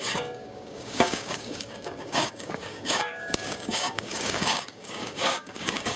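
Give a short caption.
A cut-down steel shovel blade scraping bark off a felled log in repeated, irregular strokes, peeling it in strips.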